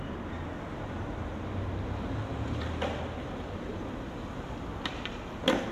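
Skateboard wheels rolling on pavement with a steady low rumble, broken by a few sharp wooden clacks of the board, the loudest about five and a half seconds in.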